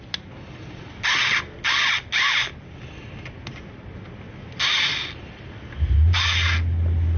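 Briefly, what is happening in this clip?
Short rasping bursts, some singly and some in quick groups of two or three.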